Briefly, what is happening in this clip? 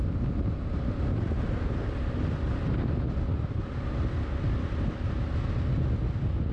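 Heavy wind buffeting on the microphone of a motorcycle at road speed, with the Kawasaki KLR 650's single-cylinder engine faintly beneath as a steady hum.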